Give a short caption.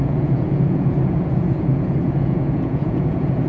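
Jet airliner cabin noise in flight: the turbofan engines and the rush of air along the fuselage, heard from a window seat as a steady low rumble.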